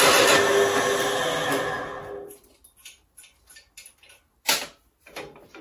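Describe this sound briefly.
Pillar drill cutting a notch in a tube with a hole saw in a tube notcher.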